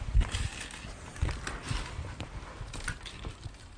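Crunchy snacks, sweetened puffed wheat and crisps, being chewed and handled, a run of small crunches and crackles, with one sharp thump about half a second in.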